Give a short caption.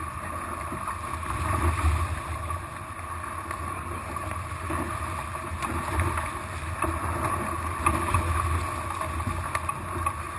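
Water rushing and slapping past the hulls of a small sailing catamaran, with wind buffeting the microphone.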